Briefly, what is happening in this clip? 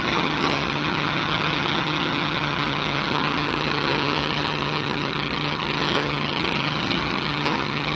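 Diesel engine of an ACE hydra pick-and-carry crane running steadily under load as the crane lifts a heavy tanker body, with a few sharp knocks.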